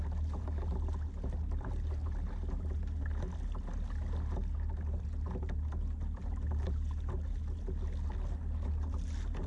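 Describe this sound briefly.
Water rushing and splashing against the hull of a fishing kayak moving on a choppy sea, over a steady low rumble of wind on the camera's microphone.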